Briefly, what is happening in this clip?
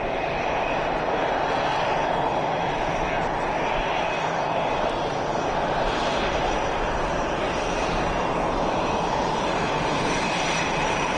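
Military jet engines at close range. An F/A-18 Hornet's twin turbofans run at taxi power with a steady whine.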